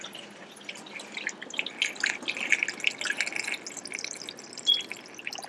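C-41 color developer draining from a film developing tank into a plastic funnel and down into its storage bottle, trickling and splashing irregularly. The pouring is faint at first and gets busier from about one and a half seconds in. This is the used developer being returned to its bottle at the end of the development step.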